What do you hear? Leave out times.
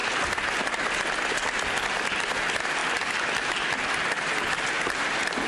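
Audience applauding steadily, a dense even clatter of many hands clapping without a break.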